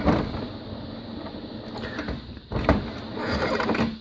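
HP OfficeJet Pro 8715 inkjet printer working through its printhead recovery level 3 service cycle, a routine run against blurry double printing: irregular mechanical clunks and short whirring runs from the printer's mechanism, thinning out and stopping near the end.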